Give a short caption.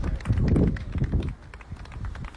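A small outdoor crowd clapping and cheering, the claps quick and uneven, with wind rumbling on the microphone.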